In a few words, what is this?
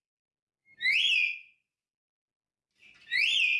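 lory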